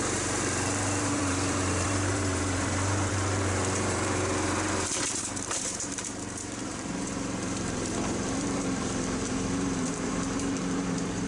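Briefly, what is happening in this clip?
Walk-behind lawn mower's small petrol engine running steadily under load.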